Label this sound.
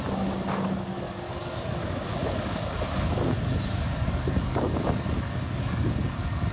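freight train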